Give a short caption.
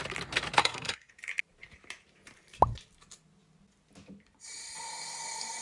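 Handling noises at a bathroom sink: a sharp click.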